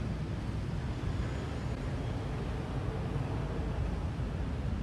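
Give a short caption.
Steady rumble of busy city road traffic.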